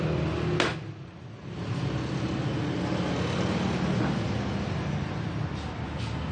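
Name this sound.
chopping block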